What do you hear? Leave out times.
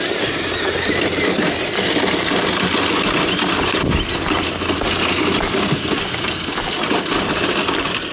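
Enduro Trailwalker RC crawler truck driving over a dirt and gravel trail, its small electric motor and drivetrain running and its tyres crunching over stones. Irregular crunching footsteps on the dirt mix in.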